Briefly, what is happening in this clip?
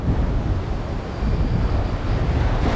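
Ocean surf washing on the shore, rising and falling in slow swells, with wind buffeting the microphone.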